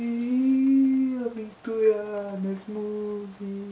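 A man singing wordless notes unaccompanied: one long held note that swells and falls for the first second and a half, then a few shorter, steady notes.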